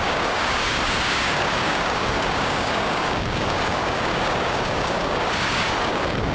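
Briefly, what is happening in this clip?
Loud, steady wind noise on the microphone of a motorcycle on the move, with the bike's running mixed in underneath.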